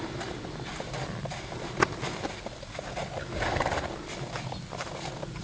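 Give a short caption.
Paint horse walking in snow, its hooves crunching in an uneven run of footfalls.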